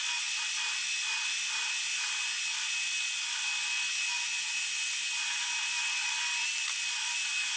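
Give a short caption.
Mafell Z5Ec portable bandsaw, mounted upside down as a table bandsaw, running and cutting a curved profile through a block of wood.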